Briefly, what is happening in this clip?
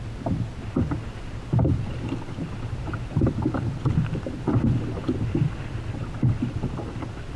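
Choppy sea water slapping against the hull of a Feel Free Lure 13.5 fishing kayak in irregular knocks and splashes.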